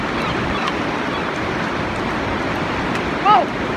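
Steady rush of fast river water tumbling through rapids.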